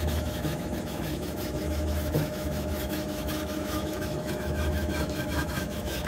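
A peeled garlic clove is rubbed in quick, repeated strokes over the unglazed outside of a clay cazuela, making a faint dry scraping. This is the garlic cure, which lays a thin layer into the raw clay so the pot will not crack over the fire.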